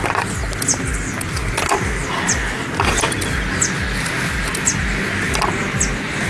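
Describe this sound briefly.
Light handling sounds of carving small vegetable pieces with a knife: scattered faint clicks and taps.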